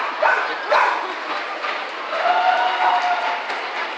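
A dog barks three times in quick succession, about half a second apart, followed by a drawn-out steady note in the second half.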